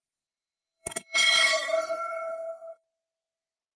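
A short click, then a quick double click, then a bright bell ding about one and a half seconds in that rings out and fades over about a second and a half.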